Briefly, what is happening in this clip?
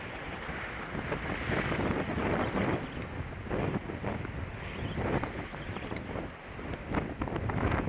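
Wind buffeting the microphone in irregular gusts, over the wash of sea waves breaking against the rocks.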